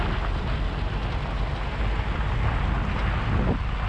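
Pickup truck driving on a gravel road: steady engine and tyre rumble on the gravel.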